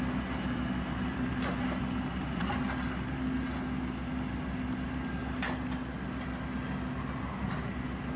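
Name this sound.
engine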